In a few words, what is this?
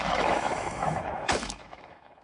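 gunshot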